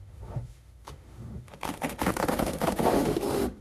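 Carpet being ripped up off the floor: a few light rustles, then a long, loud tearing rip through the second half that stops abruptly.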